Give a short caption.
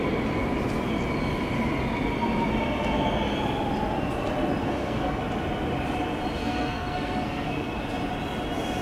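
Steady rumble of a train moving slowly through the station, with faint, thin high squeals from the wheels and brakes sliding slowly in pitch over it.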